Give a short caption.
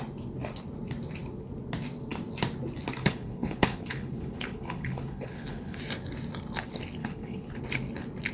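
Close-up mouth sounds of a person eating spicy instant noodles: chewing and smacking.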